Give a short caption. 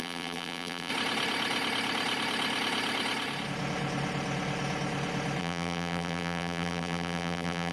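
John Deere 4720 compact tractor's diesel engine idling steadily.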